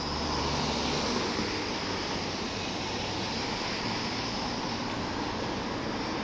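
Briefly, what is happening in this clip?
Road traffic passing close by.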